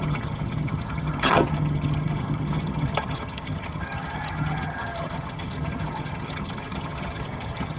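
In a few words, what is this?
spatula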